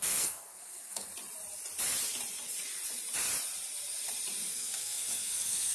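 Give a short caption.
Automatic micro USB soldering machine running.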